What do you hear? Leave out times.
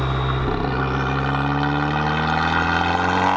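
Exhaust of an Abarth 695 Biposto's turbocharged 1.4-litre four-cylinder, heard right at the Akrapovič tailpipe while driving: the note climbs and drops with the throttle, with brief breaks at gear changes.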